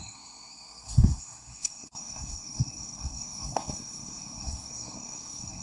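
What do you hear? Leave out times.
Insects chirring steadily in a faint, continuous high-pitched drone.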